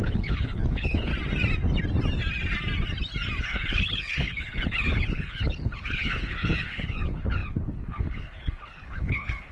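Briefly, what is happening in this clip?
A flock of gulls and Canada geese calling over one another in many short, harsh honking squawks, over a steady low rumble.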